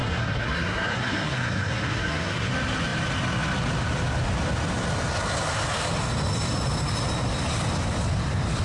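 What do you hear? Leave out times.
Boeing 747-400's four Rolls-Royce RB211 jet engines at takeoff power.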